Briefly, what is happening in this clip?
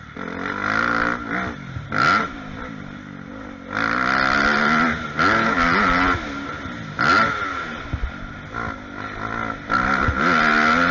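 Dirt bike engine, heard from the rider's helmet, revving up hard through the gears and dropping off again as the throttle is rolled off and on, about five full-throttle swells. Sharp knocks are scattered through.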